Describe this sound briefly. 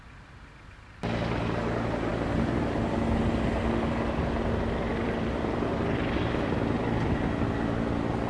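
Bell 412EP police helicopter flying, a steady rotor-and-turbine drone carrying several steady low tones.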